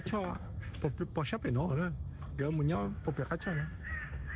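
Crows cawing repeatedly, with a steady high insect drone underneath.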